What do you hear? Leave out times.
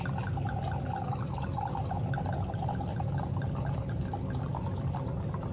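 Red wine pouring steadily from a glass bottle into a stemmed wine glass.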